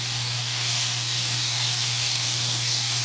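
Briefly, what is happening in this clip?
Vegetables sizzling on a hot grill as they caramelize.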